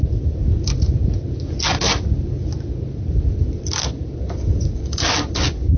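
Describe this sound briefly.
Gear being handled in a fabric backpack: a few short rasping, ripping sounds, like nylon fabric or a strap being pulled, with small clicks between them, over a steady low rumble.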